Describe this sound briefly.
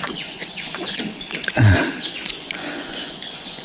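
Birds chirping over a steady outdoor background hiss, with a few sharp clicks and three short thuds scattered through.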